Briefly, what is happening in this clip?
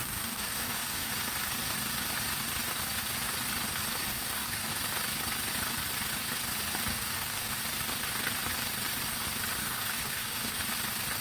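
Homemade electric corn grinder running steadily, grinding dried corn kernels into grits: a loud, continuous rattling grind.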